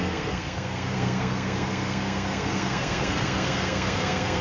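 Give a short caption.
Interior sound of a Dennis Dragon double-decker bus: its diesel engine and transmission running steadily.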